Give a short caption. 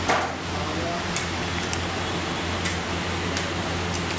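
Eggs frying in oil in a giant pan: a steady hiss of sizzling over a low hum, with a few sharp clicks and knocks.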